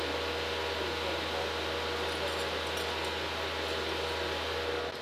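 Steady low mechanical hum of machinery or ventilation, with a faint constant tone, cutting off abruptly near the end.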